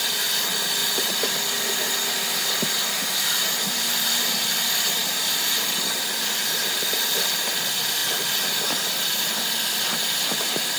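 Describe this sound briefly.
Shop vacuum running steadily: a continuous airy hiss that holds without a break.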